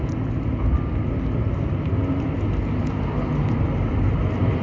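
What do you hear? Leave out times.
Steady low rumble of city street traffic, with faint small clicks of a cat eating wet food from a tray.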